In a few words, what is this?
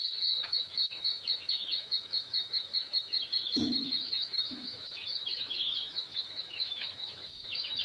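insects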